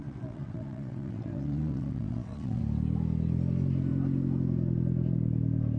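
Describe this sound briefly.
Hyundai Genesis Coupe's engine and exhaust as the car rolls slowly past at low revs.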